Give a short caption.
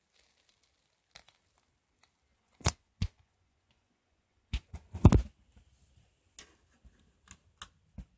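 Irregular small clicks and rustles.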